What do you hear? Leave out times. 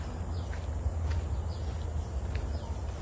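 Tropical forest ambience.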